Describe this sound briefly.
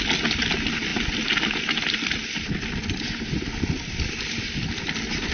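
Mountain bike ride noise from a GoPro on a backpack strap.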